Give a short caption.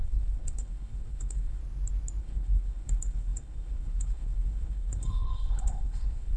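Computer mouse clicking: a dozen or so quick clicks at irregular intervals, each a sharp double tick of press and release, over a steady low hum.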